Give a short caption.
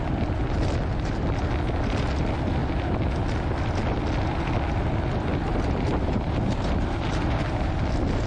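Steady rush of wind buffeting the microphone of a camera on a road bike riding at about 18 to 29 mph, with tyre noise from rough pavement mixed in.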